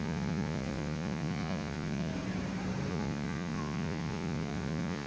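Steady mechanical hum and hiss with a constant low tone, under faint distant children's voices.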